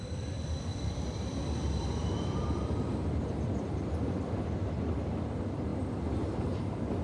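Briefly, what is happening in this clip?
Yellow Berlin small-profile U-Bahn train pulling out of the station along the platform: a steady rolling rumble with whines from the drive that rise in pitch, and wheels clattering over the rails.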